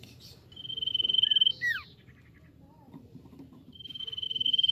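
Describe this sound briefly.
Common iora (cipoh) singing. It opens with a quick run of about six short rising whistles.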